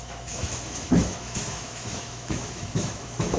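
A handful of irregular, hollow knocks and thuds, the loudest about a second in, over a low steady room hum.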